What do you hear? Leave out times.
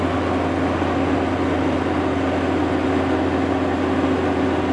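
Rice combine harvester's diesel engine running steadily at a constant speed.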